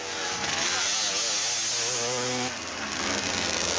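Vintage motocross motorcycle engines revving, their pitch rising and falling as the bikes climb the jump and ride the track, with a short drop in loudness about three seconds in.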